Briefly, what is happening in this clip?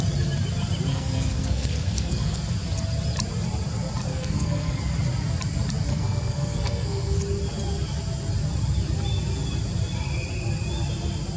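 Outdoor forest ambience: a steady low rumble under a constant high insect drone.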